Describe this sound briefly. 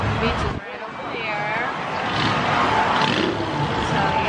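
Cars going by on a busy multi-lane road, with people talking in the background.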